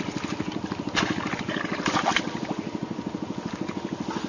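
Bare feet splashing and squelching in shallow muddy water a few times, over a steady, fast pulsing drone.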